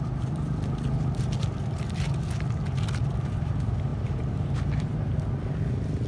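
A steady low rumble, with a few short crackles of dry leaf litter being disturbed as a macaque forages on the ground.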